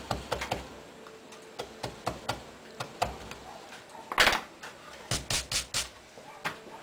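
Hand-pushed carving gouge cutting into a wooden board, a run of small clicks and snaps as the edge bites and chips break away. About four seconds in comes one louder knock, then a quick series of sweeps of a bristle brush over the carved wood.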